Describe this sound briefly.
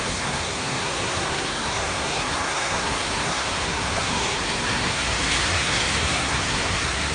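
Heavy tropical-storm rain pouring steadily as a dense hiss, with a low rumble underneath.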